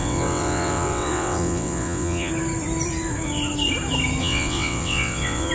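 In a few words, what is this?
cow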